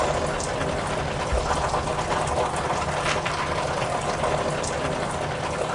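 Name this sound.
water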